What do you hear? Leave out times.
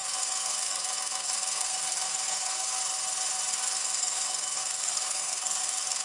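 Running 8mm film projector: a steady mechanical whirr with a constant high whine over hiss, unchanging throughout, the only sound on an otherwise silent home movie.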